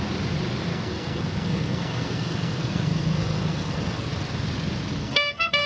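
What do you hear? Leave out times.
Motorcycle engine running with road noise in slow traffic.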